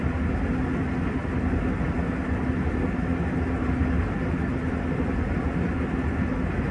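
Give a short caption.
Panasonic top-loading washing machine in its spin cycle, the tub spinning at speed. A steady motor hum with a constant low tone, unchanging throughout.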